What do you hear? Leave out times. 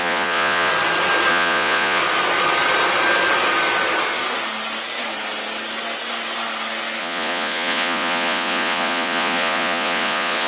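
CARDI PIRANHA 125 wall chaser with twin 125 mm diamond blades cutting a groove in solid brick.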